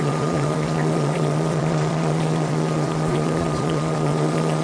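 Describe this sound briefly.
Petulla, triangles of curd dough, frying in shallow sunflower oil in a nonstick pan: the oil is bubbling and sizzling with scattered small crackles. A steady low hum runs underneath, and there are a couple of soft knocks as pieces are handled.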